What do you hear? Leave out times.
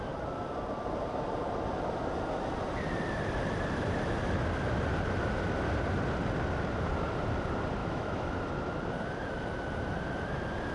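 Airflow rushing over a hang glider in flight, buffeting the wing-mounted microphone, with a high whistle that slowly rises and falls in pitch.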